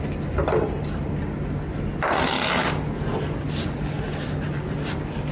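A deck of playing cards being shuffled: one short burst of riffling about two seconds in, with a few light taps and rustles of the deck being handled before and after.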